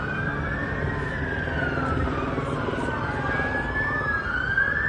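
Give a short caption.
Several police car sirens wailing at once, their slow rising and falling tones overlapping and out of step, over a steady low rumble.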